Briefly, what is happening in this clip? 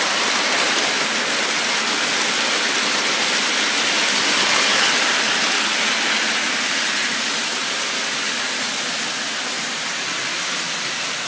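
Toy electric trains running on three-rail O-gauge tinplate track, giving a steady whirring rumble of wheels and motors.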